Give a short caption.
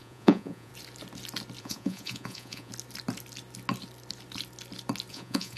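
Wooden spoon stirring a thick chili seasoning sauce in a small ceramic bowl.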